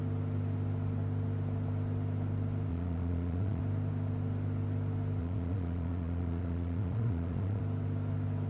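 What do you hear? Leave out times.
Steady low electrical hum, with a faint hiss behind it.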